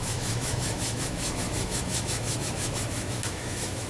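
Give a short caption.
Steady hand rubbing of a rusty steel thread-snip blade with a small folded abrasive: quick, even scraping strokes of abrasive on metal.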